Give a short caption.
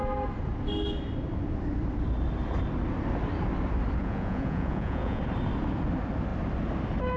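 Steady road traffic with vehicle horns tooting briefly several times.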